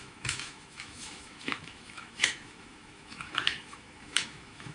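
A square of A4 paper being folded and creased by hand: short, faint crackles and taps of the paper, coming irregularly about every half second to a second.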